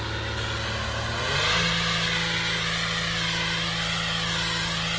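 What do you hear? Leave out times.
Engine and blower of a spray-injection road-patching rig running steadily.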